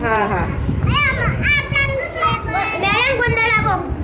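Young children's voices chattering in a group, high-pitched and in short bursts.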